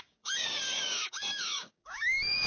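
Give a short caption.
An animal squealing over and over.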